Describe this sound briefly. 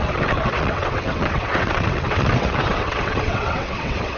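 Passenger coach of a moving train, heard from an open window.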